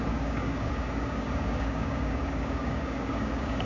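Steady low hum of background noise, unchanging, with no distinct events.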